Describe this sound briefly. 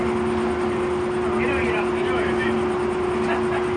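Old circle sawmill running idle between cuts: the large circular saw blade and its drive spinning with a steady, unchanging hum and no log in the cut.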